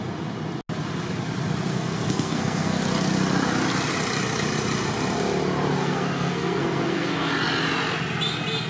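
A motor vehicle running in the background, growing louder and then fading as it passes. The sound drops out for an instant about half a second in.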